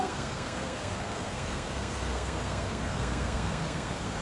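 Steady, even hiss of rain, with a brief faint chirp just after the start.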